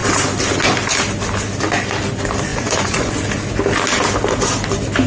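A square of origami paper rustling and crinkling as hands fold it corner to corner along a diagonal. A few sharp crisp crackles stand out as the paper is pressed and slid.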